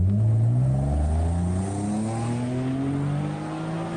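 Car engine accelerating hard as the car pulls away, its pitch rising steadily through one long pull in a single gear.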